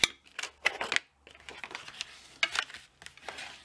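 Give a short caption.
Cardstock being folded along its score lines and creased with a bone folder: repeated scraping swishes of the folder rubbing over the paper, broken by sharp clicks and taps of card and tool on the cutting mat.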